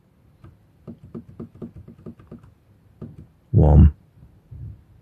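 Rapid light clicking of the BMW Z4 E89 indicator stalk's rocker and BC button, about four clicks a second, as a code is scrolled in digit by digit on the instrument cluster's setup menu. A brief loud vocal sound cuts in about four seconds in.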